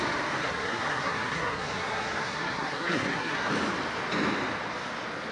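Steady outdoor city traffic noise, with a few brief louder sounds about three to four and a half seconds in.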